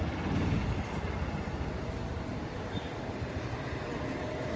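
Steady rolling noise of a small vehicle travelling over a street of interlocking paving stones: tyres and running gear rattling over the pavers.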